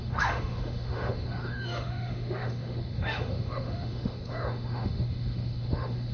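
Three-day-old collie puppies squeaking and whimpering while nursing, in short rising-and-falling cries, a few a second, over a steady low hum.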